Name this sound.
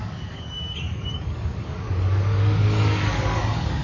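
vehicle engine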